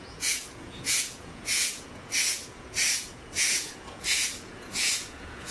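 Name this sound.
broom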